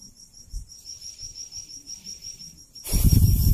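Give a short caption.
A cricket trilling steadily at a high pitch throughout, with small scratches and taps of a pen writing on paper.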